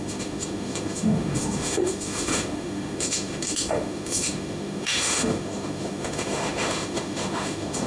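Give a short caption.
Food prep at a stainless-steel kitchen sink: a knife trimming parsley stems while vegetables are handled. It is a run of small clicks and rustles.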